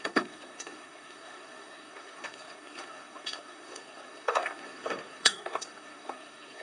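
Hand wire strippers clicking and snipping as insulation is stripped from the black and white wires: a scattered series of faint clicks, the sharpest about five and a half seconds in with a brief metallic ring.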